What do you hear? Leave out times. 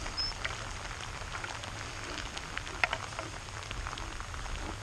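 Moderate to heavy rain falling steadily.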